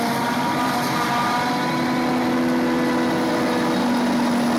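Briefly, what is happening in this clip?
Claas Jaguar forage harvester running under load while cutting and chopping standing maize for silage: a loud, steady machine drone with whining tones that shift slowly in pitch.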